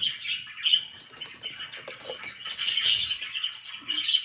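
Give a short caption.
Budgerigars chirping and chattering continuously, with many short sharp clicks mixed in.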